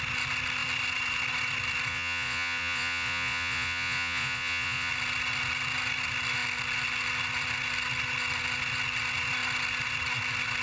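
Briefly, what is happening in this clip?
IAME Leopard 125cc two-stroke kart engine screaming at a steady high pitch near full revs.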